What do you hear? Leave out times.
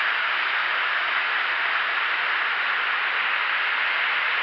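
A waterfall and its creek cascading over rocks.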